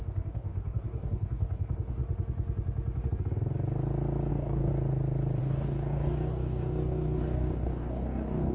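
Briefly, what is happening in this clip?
Polaris RZR side-by-side engine heard from on board, idling with an even rapid pulse.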